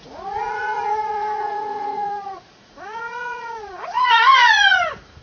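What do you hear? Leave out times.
Two tomcats yowling at each other in a territorial standoff: four long, drawn-out wavering caterwauls.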